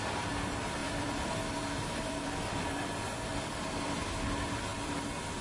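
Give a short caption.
CNC plasma cutting torch cutting through steel plate: a steady, loud hiss with a constant low hum and a higher whine held underneath.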